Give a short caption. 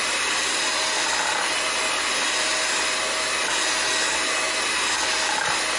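Electric hand mixer running steadily, its beaters whipping instant coffee, sugar and hot water into foam, with light ticks and scrapes of the beaters against the bowl.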